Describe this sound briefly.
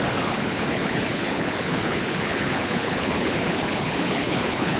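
Steady, even rush of flowing river water, unbroken throughout.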